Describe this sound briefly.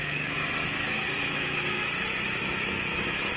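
Racing kart engines running hard on an indoor track, heard from the driver's own kart. The engine note rises and falls with the throttle through the corners, and other karts' engines mix in around it.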